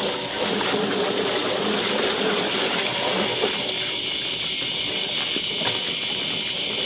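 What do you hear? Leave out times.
Water from a hose splashing onto and through the perforated stainless steel drum of a washing machine as it is rinsed clean, a steady splashing with a few knocks.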